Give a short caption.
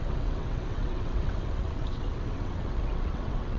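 Steady low rumble and road noise of a car driving.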